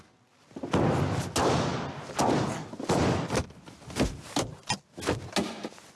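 Volkswagen Passat car doors slammed shut again and again: about ten heavy thuds, the first about a second in, coming quicker toward the end.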